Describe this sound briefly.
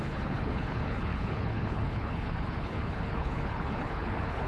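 Steady street traffic noise with a stationary double-decker bus idling.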